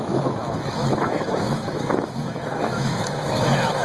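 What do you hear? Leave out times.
Supercharged drag cars idling at the starting line, a steady low pulsing rumble, mixed with voices talking close by and wind on the microphone.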